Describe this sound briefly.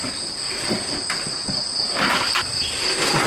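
Evening insect chorus: a faint, steady, high-pitched trill, with a few soft knocks now and then.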